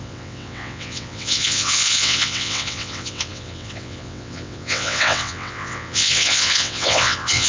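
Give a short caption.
Hands squeezing and pressing foam-bead slime (floam).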